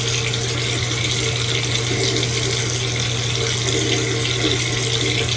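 Water running steadily from a bathroom tap into a sink, with a steady low hum underneath.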